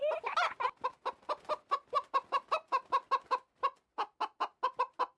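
Hen clucking in a fast, even run of short clucks, about five a second, stopping shortly before the end.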